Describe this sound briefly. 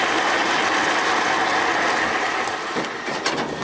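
A DaDee Scorpion full-eject automated side loader garbage truck packing.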